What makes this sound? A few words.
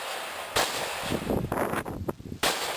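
pistol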